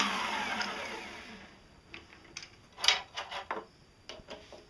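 Small benchtop lathe spinning down, its whine falling in pitch and fading over about two seconds. This is followed by a few sharp clicks and knocks, the loudest about three seconds in, as the chuck and the freshly turned plastic bearing are handled.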